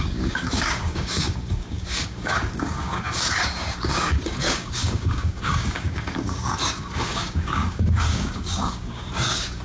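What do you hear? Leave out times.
Two French bulldogs play-wrestling, with irregular bursts of panting and breathy dog noises and short scuffles.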